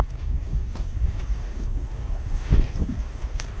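Wind rumbling on the microphone and choppy sea water lapping against a kayak's hull, with a couple of light clicks.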